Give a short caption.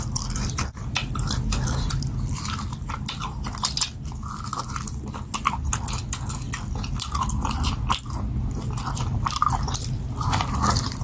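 Close-up eating sounds: biting and chewing meat off a cooked goat head, a dense run of quick chewing clicks with a few louder bites.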